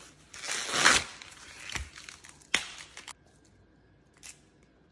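Green husks being torn off an ear of fresh sweet corn: a long ripping rustle about a second in, then a dull thump and a few shorter crackling rips.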